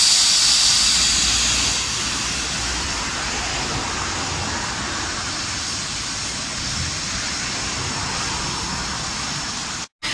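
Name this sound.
steam locomotive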